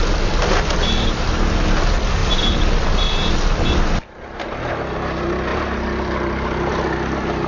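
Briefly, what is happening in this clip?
Small step-through motorcycle engine running steadily as it is ridden along at speed.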